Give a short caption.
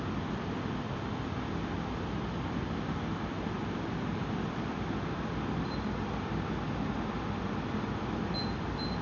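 Steady low room noise and hiss in a quiet room.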